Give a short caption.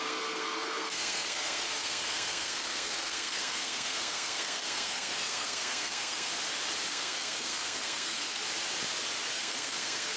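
Spark-gap Tesla coil, run from a 60 mA 12 kV neon sign transformer, firing at full power: a loud, steady rasping buzz of the spark gap and crackling arcs off the toroid.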